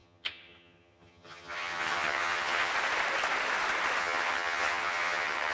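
Two sharp clicks of snooker balls, the cue tip striking the cue ball and then the cue ball striking the object ball, followed about a second later by audience applause for the pot that lasts through the rest.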